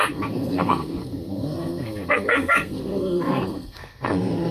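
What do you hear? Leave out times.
Whippet puppies play-fighting, growling almost without a break, broken by sharp barks and yips.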